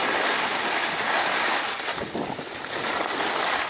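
Skis sliding and scraping over groomed, hard-packed snow during a descent: a steady hiss that eases a little around two and a half seconds in.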